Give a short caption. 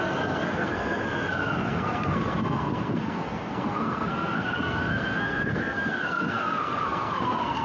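Emergency vehicle siren on a slow wail.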